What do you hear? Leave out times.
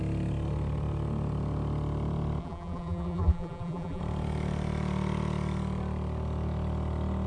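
Small outboard motor running at steady revs, pushing a rowing boat along.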